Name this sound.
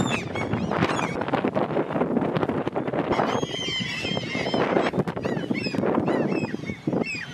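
gull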